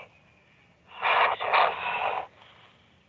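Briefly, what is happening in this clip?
Handheld two-way radio receiving bursts of harsh, thin-sounding transmission noise.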